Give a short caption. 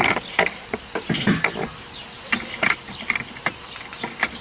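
Irregular clatter of light clicks and knocks.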